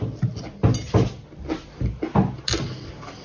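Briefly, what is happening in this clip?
Close chewing and crunching of crisp fried garlic pieces coated in super-hot pepper powder, wet mouth smacks in quick irregular strokes.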